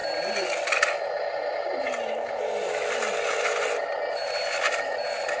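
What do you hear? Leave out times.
Electric motors of radio-controlled Huina construction models whining steadily.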